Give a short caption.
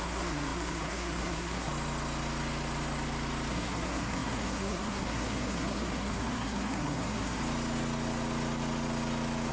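Frontier OS27 bandsaw mill's small petrol engine running steadily at speed as its band blade cuts through a spruce log.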